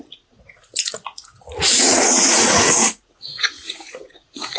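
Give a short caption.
Close-miked slurping of noodles.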